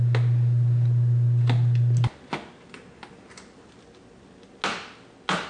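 Water shield being peeled back from a truck's inner door panel: small scattered clicks and crackles, then two sharper peeling pulls near the end. A steady low hum cuts off suddenly about two seconds in.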